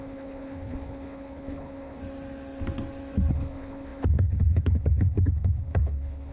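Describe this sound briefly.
Typing on a computer keyboard.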